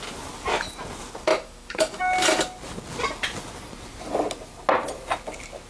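Handling noises at a metal bench vise: scattered light knocks and metallic clinks, one with a brief ring about two seconds in, and a sharp click about four and a half seconds in, the loudest.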